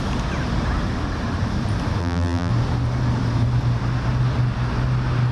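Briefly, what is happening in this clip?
City traffic noise, a steady even rumble.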